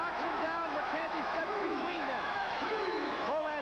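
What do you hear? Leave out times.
A man's voice speaking: boxing broadcast commentary.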